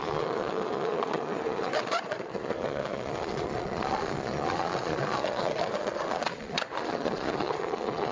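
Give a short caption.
Skateboard wheels rolling steadily over rough pavement, with a few sharp clacks.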